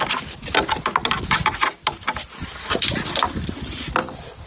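Irregular sharp clicks and knocks of a metal lock clip being pushed and snapped into place in the bracket slot between two insulated foam-and-OSB wall blocks, locking the blocks together.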